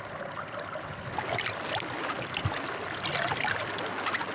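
Water trickling and dripping at a hot spring pool, with a few scattered short drips or splashes.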